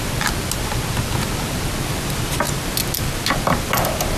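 Scattered small clicks and taps from fingers working the laptop cooling fan's plastic cable connector loose, about nine irregular ticks, more of them in the second half and the loudest about four seconds in.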